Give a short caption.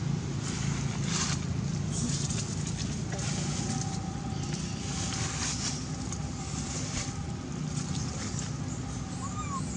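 Steady low outdoor rumble, with a few faint rustles and two brief faint chirps.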